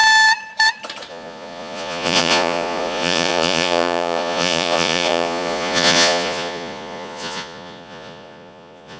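Ex-DB VT 624 diesel multiple unit sounding its horn, a long blast and then a short one, then running close past with its wheels clacking over rail joints in groups of two and three over a steady rumble. The sound fades over the last few seconds.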